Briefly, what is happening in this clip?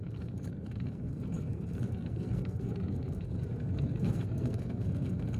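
Car cabin noise while driving slowly over a cobblestone street: a steady low rumble from the engine and tyres, with a constant patter of small knocks and rattles from the uneven stones.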